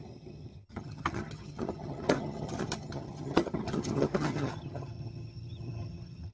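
Thin aluminium panels of a folding stove windscreen clattering and clicking against each other as the screen is unfolded and stood around a portable gas stove, with a run of sharp metallic clicks for the first few seconds. A steady low hum comes in about two thirds of the way through.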